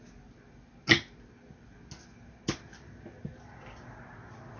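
A few sharp taps and clicks from handling a liquid glue bottle and a paper tag on a craft table: a loud one about a second in, another about two and a half seconds in, and some fainter ticks, over quiet room tone.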